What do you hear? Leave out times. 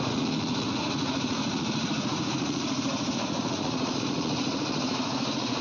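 Small diesel engine of a one-bag concrete mixer running steadily at an even speed.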